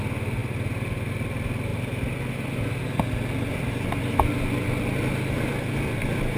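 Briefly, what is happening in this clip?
Honda Foreman 500 ATV's single-cylinder four-stroke engine running steadily under way, heard from the rider's seat, with a few sharp knocks scattered through it.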